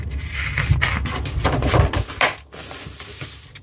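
A page of a hardback picture book being turned by hand: faint paper rustling and handling, a sharp tap about two and a half seconds in, then a soft swish of paper near the end.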